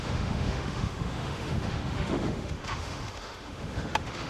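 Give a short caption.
Wind buffeting an action camera's microphone at speed on a mountain bike descent, mixed with the rumble of knobby tyres on a dusty dirt singletrack and scattered clicks and rattles from the bike.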